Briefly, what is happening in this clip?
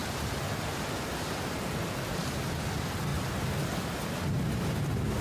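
Steady rain falling, with low rumbles of thunder.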